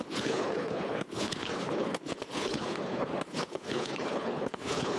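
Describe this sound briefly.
Fireworks display.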